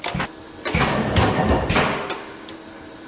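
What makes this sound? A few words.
metal tray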